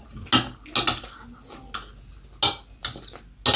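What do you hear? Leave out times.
Spoons and forks clicking and scraping against plates of rice at irregular intervals, mixed with chewing and mouth sounds of people eating.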